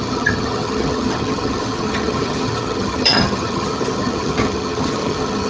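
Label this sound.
kitchen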